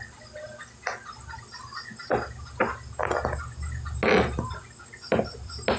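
Pencil writing on paper over a hard tabletop: about eight short, separate scratches and taps, spread out and irregular.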